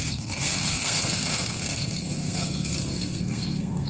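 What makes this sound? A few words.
plastic bag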